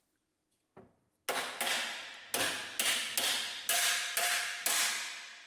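A hammer tapping a metal end cap into the end of a hollow aluminium damper blade: about eight sharp blows half a second apart, each leaving the blade ringing, then a few lighter knocks near the end.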